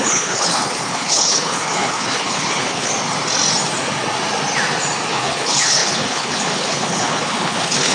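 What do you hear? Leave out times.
Outdoor background ambience.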